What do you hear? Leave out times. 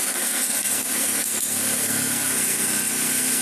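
1935 Hoover 825 upright vacuum cleaner starting up.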